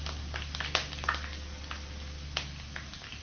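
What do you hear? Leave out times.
Ginger, garlic and dried red chillies sizzling in mustard oil in a metal kadai while a steel spoon stirs and scrapes through them, with scattered clinks of spoon on the pan.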